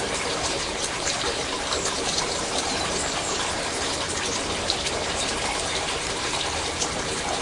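Steady running-water noise, a continuous trickle and splash with small ticks scattered through it.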